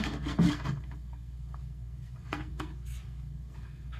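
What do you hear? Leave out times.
Knocks, clicks and rustling of things being handled and packed up by hand.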